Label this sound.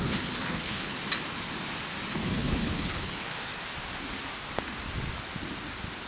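rain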